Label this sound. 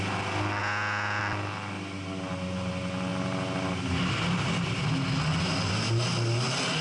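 car engine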